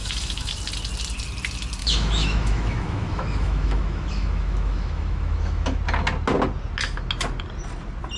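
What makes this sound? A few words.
hose water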